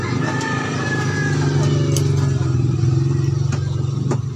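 A steady engine hum, like a motor vehicle running close by, grows louder toward the middle and eases off near the end. A few sharp clicks sound over it as the plastic clips of an LED TV's bezel are pried loose.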